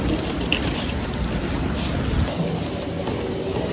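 Steady low rumble and rustle of a handheld phone microphone carried while walking outdoors, with wind buffeting the microphone.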